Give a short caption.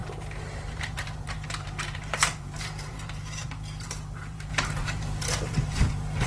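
Scattered light clicks and taps of a 1/12-scale RC truck's plastic body shell being handled and pressed onto its chassis.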